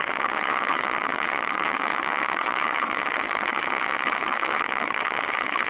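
Mountain bike rolling over a gravel track: a steady, grainy crunch of tyres on loose stones, with the bike rattling.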